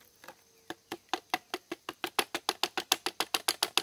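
A clear plastic container is knocked rapidly and repeatedly, knocking jataí stingless bees out of it into a wooden hive box during a colony transfer. The knocks start sparse, speed up to about six or seven a second and grow louder, then stop abruptly.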